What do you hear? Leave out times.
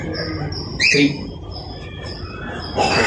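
Birds chirping.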